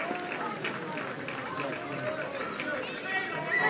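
Many overlapping voices of people at a football match, talking and calling out at once, with no single clear speaker. A few sharp clicks come through, and the voices grow louder near the end.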